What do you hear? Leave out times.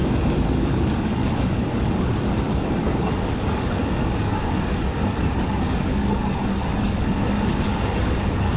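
Freight train of container wagons rolling through the station, a steady, continuous noise of wheels on rail.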